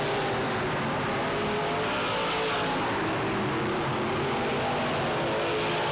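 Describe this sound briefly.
A field of modified race cars running laps on an oval track, several engines revving up and down together.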